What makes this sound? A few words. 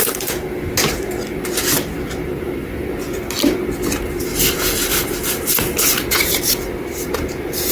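booster pack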